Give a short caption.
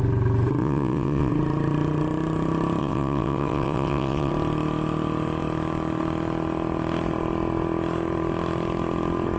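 Motorcycle engine running under way on the road.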